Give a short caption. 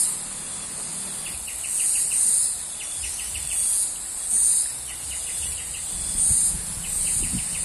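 Insects chirring in a steady outdoor chorus.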